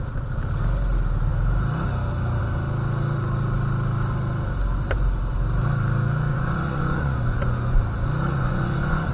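Yamaha Virago 125's small air-cooled V-twin running at low speed through its drilled-out exhaust, its note rising and falling a little as the bike rolls slowly. There is a single short thump about seven and a half seconds in.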